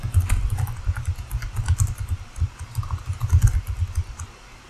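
Computer keyboard being typed on: a fast run of keystrokes for about four seconds, a short lull, then a few more keys near the end.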